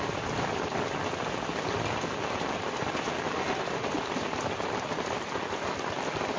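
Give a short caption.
Torrential rain pouring onto a paved street, a steady loud hiss of drops splashing on standing water.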